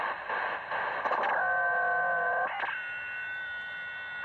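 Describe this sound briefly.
Tecsun PL-600 shortwave receiver in SSB mode being tuned across the 18.1 MHz band: static hiss with flickering crackle.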